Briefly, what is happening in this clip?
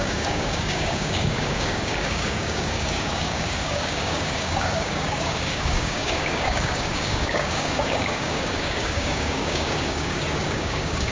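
Steady rain falling on floodwater, an even hiss with scattered small drip ticks, and a few low bumps late on.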